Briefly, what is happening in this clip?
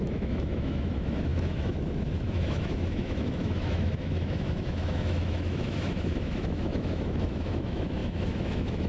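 Steady wind rumble on the microphone, over the low drone of M3 amphibious bridging vehicles running on the river and water washing against the bank.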